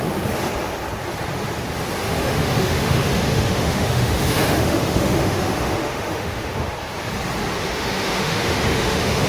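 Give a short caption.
Mediterranean surf breaking on a beach.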